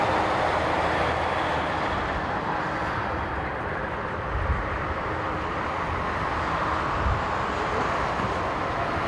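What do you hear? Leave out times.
Boeing 787-9 airliner's Rolls-Royce Trent 1000 turbofans at takeoff thrust during the takeoff roll and climb-out.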